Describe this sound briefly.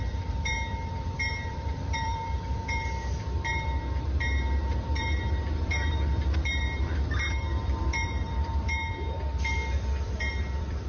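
Amtrak GE P42DC Genesis diesel locomotives approaching.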